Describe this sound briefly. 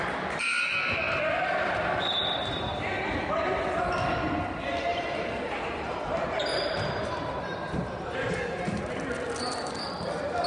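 A basketball bouncing on a hardwood gym court, with indistinct voices of players and spectators echoing in the large gym.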